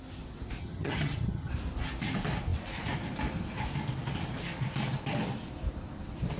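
Golden retriever licking peanut butter from a plastic tub and pushing it across a hard floor: a run of sharp plastic knocks and clacks, the loudest about half a second in, with softer licking and ticking between.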